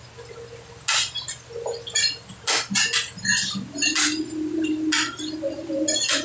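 Spoons and forks clinking against plates and a serving bowl during a meal, about six sharp clinks spaced a second or so apart, with a faint low hum in the middle.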